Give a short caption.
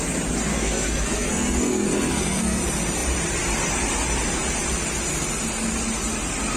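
Schleicher three-phase electric gearmotor (2.2 kW motor on a 1:9 reduction gearbox) running steadily, a continuous hum with mechanical running noise.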